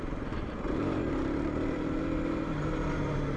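Aprilia RS 125's single-cylinder four-stroke engine running while the bike is ridden at low city speed. About half a second in, the engine note rises briefly, then holds steady.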